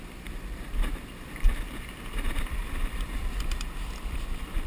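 Mountain bike riding on a dirt and gravel trail: tyres crunching over the ground and wind rumbling on the microphone, with a few sharp knocks and rattles from bumps.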